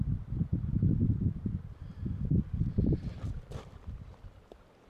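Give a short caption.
Wind buffeting the microphone.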